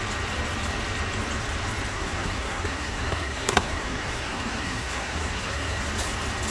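Salmon steaks sizzling in oil in a frying pan over high heat: a steady hiss with a low hum underneath, and one light knock about three and a half seconds in.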